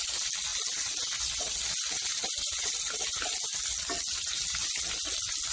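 Onion and capsicum pieces sizzling steadily in hot oil in a kadhai as they are stir-fried with a wooden spatula to soften them.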